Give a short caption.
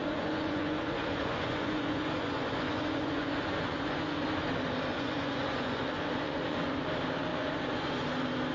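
Claas Jaguar 950 self-propelled forage harvester running steadily under load while chopping maize: a steady engine drone over a dense rushing noise.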